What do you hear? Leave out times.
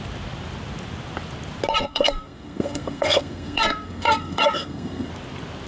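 A person eating and chewing over a steady background hiss.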